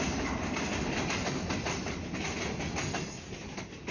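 A train passing close by: loud, continuous rumble with wheels clattering and clicking over the rails.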